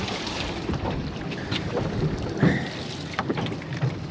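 Wind buffeting the microphone over the steady noise of a fishing boat at sea, with a few short knocks.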